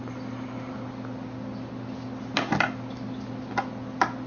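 A few sharp metallic clicks and taps from small hand tools and the cord being handled: a quick pair about halfway through, then two single clicks near the end. A steady low hum runs underneath.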